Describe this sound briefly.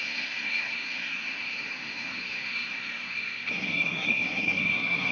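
Fighter jet engines running on the ground as the jets taxi: a steady high-pitched whine over a low rumble.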